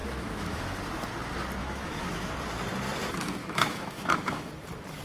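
Steady rumble of street traffic with a low engine hum. About three and a half seconds in, a few sharp knocks and rattles come from a shopping cart loaded with wooden pallets being pushed along; the first knock is the loudest.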